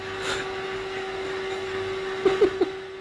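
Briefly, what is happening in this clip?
Canister vacuum cleaner running with a steady whining hum.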